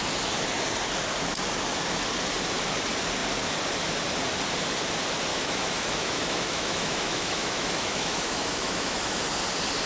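Steady rushing of water pouring over a low weir. There is a single brief click about one and a half seconds in.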